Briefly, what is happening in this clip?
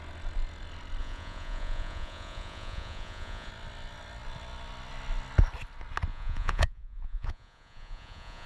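Piaggio Ciao moped's small two-stroke single, fitted with a Polini tuning kit, running under way over rough grass, with frequent sharp knocks and rattles from bumps.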